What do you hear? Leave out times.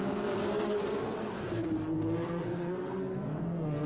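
Several 1960s Formula One racing cars' engines running hard at high revs, overlapping, their pitch rising and falling as they accelerate and pass.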